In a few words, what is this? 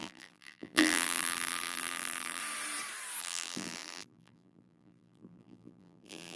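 power tools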